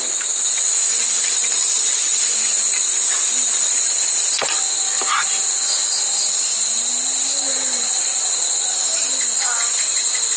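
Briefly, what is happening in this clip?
Steady, high-pitched chorus of insects chirring.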